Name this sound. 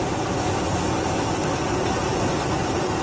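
noise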